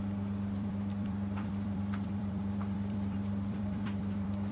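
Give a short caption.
A steady low hum at an even level, with faint scattered clicks and rustles of trading cards being handled and slid into plastic sleeves and holders.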